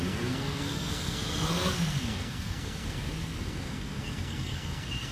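A column of motorcycles riding past one after another, their engines running steadily. Over the first two seconds one bike's engine note rises as it accelerates, then drops away.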